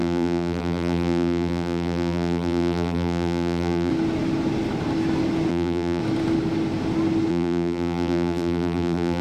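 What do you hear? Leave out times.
Cabin noise of a Boeing 777-200ER airliner taxiing: a steady engine drone with a constant mid-pitched tone running through it.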